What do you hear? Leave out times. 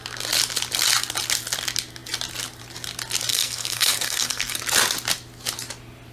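Foil wrapper of a trading-card pack crinkling and tearing as it is opened by hand, in irregular crackling bursts.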